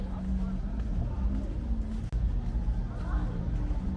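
Busy city street ambience: a steady low rumble of traffic with a car engine close by, and passers-by talking.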